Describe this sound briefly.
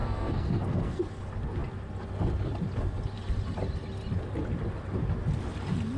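Wind buffeting the microphone and sea water sloshing around the hull of a small boat drifting offshore, with a faint steady low hum underneath.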